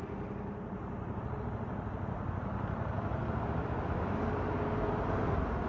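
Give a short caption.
Yamaha MT-07's 689 cc parallel-twin engine running on the move through a stock exhaust, its pitch rising and falling as the throttle opens and closes. It is picked up by a mic in the rider's jacket pocket, so it sounds muffled.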